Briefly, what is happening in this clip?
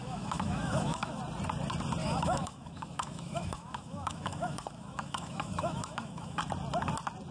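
Frescobol rally.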